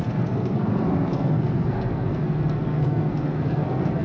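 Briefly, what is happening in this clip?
Dodge Charger 392 Hemi V8 with a mid-muffler delete, cruising at highway speed from inside the cabin: a steady exhaust drone over tyre and road noise. The pitch steps down, up and down again as the revs change.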